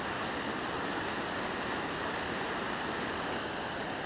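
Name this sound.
weir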